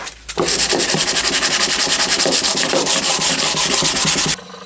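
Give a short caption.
Sandpaper on a sanding block rubbed by hand along the wooden body of an old fillister plane, in long runs of back-and-forth strokes with short pauses.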